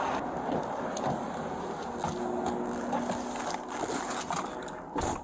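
A police officer climbing into a Ford patrol SUV: scattered clicks and knocks of duty gear and the seat, then the driver's door shutting with a loud thud about five seconds in.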